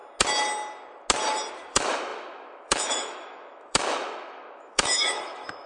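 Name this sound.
pistol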